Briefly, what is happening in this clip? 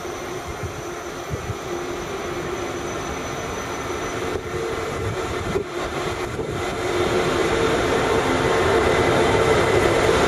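ICE high-speed electric train departing through the station, its running gear giving a steady rumble under a hum.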